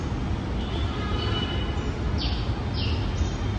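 Steady low background rumble, with a few short high chirps around the middle, the two clearest falling in pitch about half a second apart.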